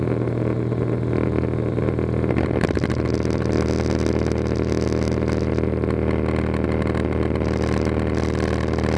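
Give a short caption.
Cessna 182RG's six-cylinder Lycoming engine and propeller droning steadily in flight, heard inside the cockpit with a hiss of rushing air over it.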